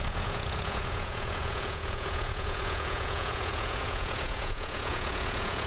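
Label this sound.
tractor engine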